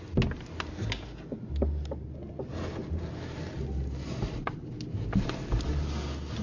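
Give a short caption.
A person drinking from a plastic bottle at close range: gulps and sharp clicks of the plastic, with rubbing and handling noise.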